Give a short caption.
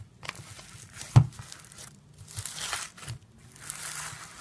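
Hands squeezing and pressing crunchy foam-bead slime.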